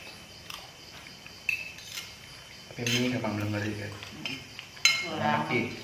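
Spoons and forks clinking and scraping on plates while people eat, with a few sharp clinks in the second half, one louder than the rest.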